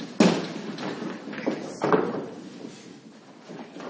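A few sharp knocks and thumps, the loudest about half a second in and two more around two seconds in, over a noisy background.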